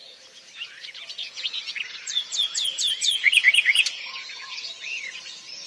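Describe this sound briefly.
Songbirds singing.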